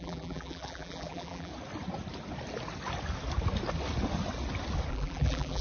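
Wind buffeting the microphone in uneven low gusts that grow stronger in the second half, over the faint wash of small lake waves lapping at a pebbly shore.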